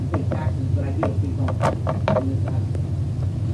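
Small plastic toy figures being handled, with irregular light clicks and taps as a tiny toy scrubber is rubbed over a pet figure. A low steady room hum runs underneath.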